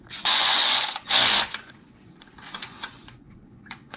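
Cordless electric ratchet (Milwaukee M12) running in two short bursts, about half a second in and again just over a second in, driving the oil filter housing bolts in.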